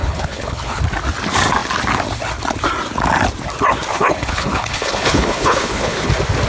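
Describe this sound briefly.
Dogs barking in short, scattered barks.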